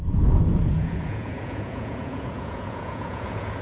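Heavy trucks' diesel engines running, loudest in the first second, then a steady drone.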